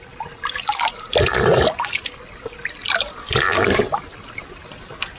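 Stream water being scooped by hand and slurped from a cupped hand, in three bursts about two seconds apart, with water dripping and splashing back into the shallow stream in between.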